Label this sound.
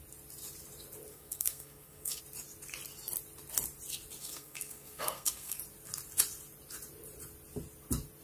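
slime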